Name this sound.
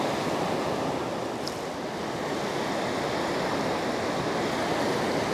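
surf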